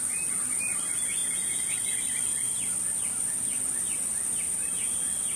Fayette County, TX, USA - Sunday Dusk Arc: Ledbetter Ranch
Recorded at sundown from the balcony of a ranch home in Ledbetter, TX. Recorded with a Marantz PMD661 and a stereo pair of DPA 4060's.
23 June, 08:00